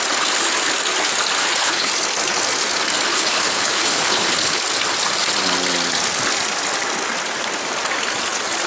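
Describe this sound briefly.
Fast stream water rushing and churning white through a narrow rock channel, a steady gush.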